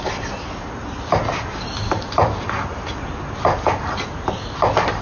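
A knife slicing grilled lamb on a wooden chopping board, the blade knocking sharply on the board about once a second.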